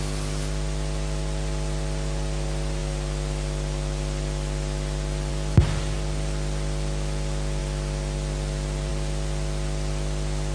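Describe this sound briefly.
Steady electrical mains hum from a public-address or recording feed, with a faint hiss.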